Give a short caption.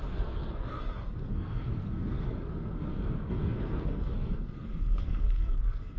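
Wind buffeting an action camera's microphone just above choppy sea water around a stand-up paddleboard, a steady rushing noise with deep rumble.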